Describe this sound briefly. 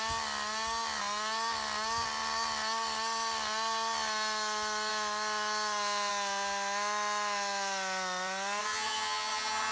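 Two-stroke chainsaw running near full throttle while cutting into a dead tree trunk, its pitch wavering under load.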